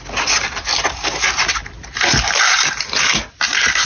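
Cardboard packaging of a Panini trading-card blister being torn open and its foil booster packets rustling, in a string of short bursts, loudest about two seconds in.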